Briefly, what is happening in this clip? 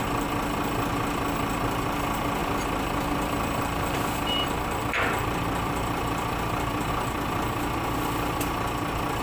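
Forklift engine idling steadily, with a few short sharp knocks over it.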